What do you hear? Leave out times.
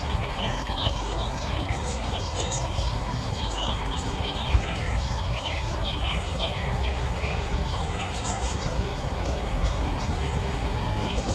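Many small songbirds chirping and singing in a continuous chorus of short, high calls, over a steady low rumble of wind on the microphone.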